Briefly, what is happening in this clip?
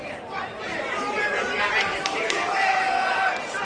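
Spectators' voices in a crowded boxing hall, many people talking and calling out at once in a steady murmur.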